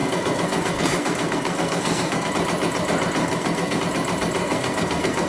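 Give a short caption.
Computerized embroidery machine stitching a design, its needle running at a fast, even rate, with a few light clicks along the way.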